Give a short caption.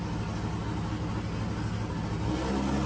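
Engine of a turbocharged Toyota Supra race car (Precision 8385 turbo) starting at once and idling steadily on its first run after an oil change.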